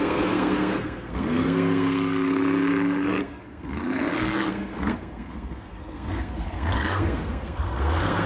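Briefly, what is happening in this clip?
Monster Mutt Dalmatian monster truck's supercharged V8 revving hard again and again, its pitch climbing and falling with each stab of the throttle.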